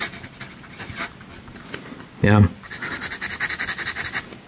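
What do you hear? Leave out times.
Lamy Studio fountain pen with a medium steel nib writing on dot-grid paper: faint, scattered pen strokes, the nib scratching a little as it moves.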